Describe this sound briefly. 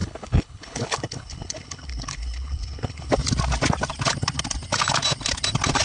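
Hand tools being handled and rummaged through in a tool pouch.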